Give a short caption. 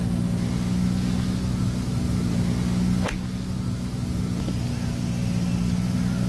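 A wedge strikes a golf ball on a pitch shot.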